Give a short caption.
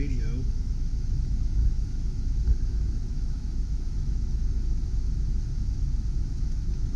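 A 1997 Honda Del Sol's engine idling steadily, heard from inside the cabin with the air-conditioning blower running: a continuous low rumble under a steady rush of air.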